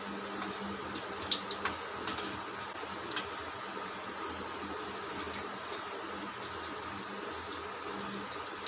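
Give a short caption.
Batter-coated bottle gourd pakoras deep-frying in hot oil in a steel kadai: a steady sizzle with frequent small crackles and a few louder pops. They are late in frying, browned and crisping.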